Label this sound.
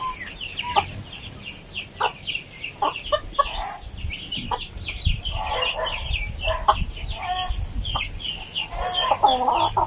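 chicks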